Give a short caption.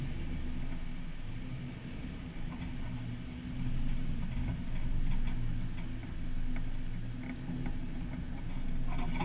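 Off-road vehicle's engine running at crawling speed, rising and falling in swells as it climbs over rock ledges.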